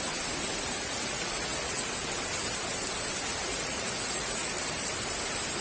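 Heavy rain falling steadily, an even unbroken hiss with a steady high edge to it.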